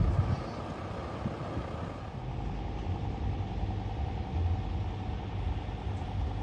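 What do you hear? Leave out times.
Truck horns sounding.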